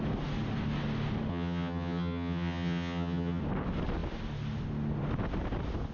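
Boat engine running with a steady low hum, under heavy wind buffeting on the microphone and the wash of water.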